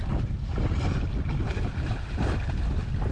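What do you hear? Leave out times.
Wind buffeting the microphone with a heavy, steady low rumble, over the irregular splashing of a person wading quickly through shallow lake water.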